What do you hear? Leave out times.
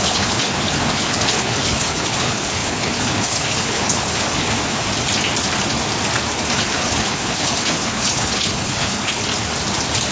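Heavy rain falling steadily onto wet, puddled pavement: a dense, even hiss with scattered sharp ticks of close drops.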